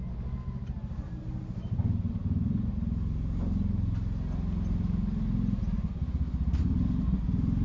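Small motorcycle engine running at low speed close by, getting louder about two seconds in as it comes up behind.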